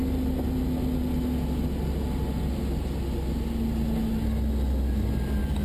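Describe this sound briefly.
A 1989 BMW 325i's original M20B25 straight-six running hard on track through a Spec E30 exhaust with aftermarket muffler, heard from inside the gutted cabin. The engine note repeatedly climbs in pitch and drops back as it works through the gears, over steady road noise.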